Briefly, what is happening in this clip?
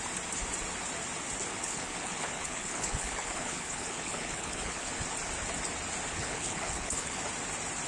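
Steady rain falling on wet ground and puddles: a faint, even hiss with a few sharp drop ticks scattered through it.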